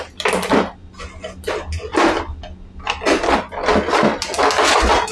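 Plastic miniatures and box insert trays being handled: irregular taps, clicks and rustles as a figure is tried in the tray, with the loudest knock near the end.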